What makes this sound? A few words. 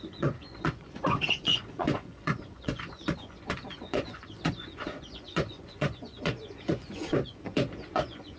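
food preparation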